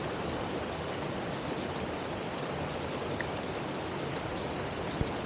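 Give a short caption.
Little stream pouring over a low rock cascade: a steady rushing wash of water.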